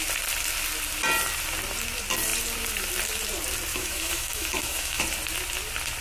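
Sliced onions and green chillies sizzling in hot oil in a steel kadai, stirred with a wooden spatula that scrapes and taps against the pan. There is a sharper tap about a second in.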